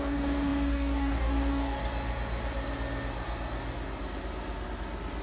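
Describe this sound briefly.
Liebherr R940 Demolition excavator's diesel engine and hydraulics working under load.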